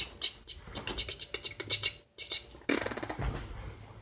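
A run of quick, sharp clicks for about two seconds, then a thump and rustling about three seconds in as a person falls backward onto the floor.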